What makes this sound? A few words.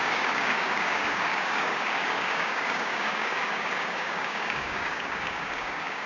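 applause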